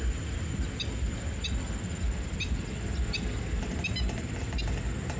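Stilts giving short, sharp, high calls, about ten in a loose irregular series, the kind of repeated calling birds give when alarmed. Under them runs a louder, uneven low rumble.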